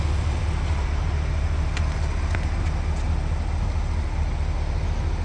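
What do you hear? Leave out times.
Cadillac Escalade's 6.2-litre V8 idling, a steady low rumble.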